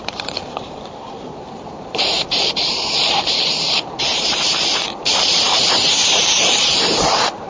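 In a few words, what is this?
spray can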